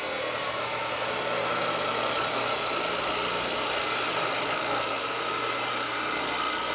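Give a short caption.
Electric abrasive chop saw cutting through a steel plate: the motor runs and the cutoff wheel grinds steadily through the metal.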